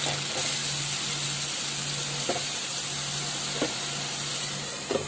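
Onion, ginger and garlic paste sizzling steadily in mustard oil in a metal kadai as the masala is fried down, with a few light knocks of the spatula against the pan. The sizzle eases slightly near the end.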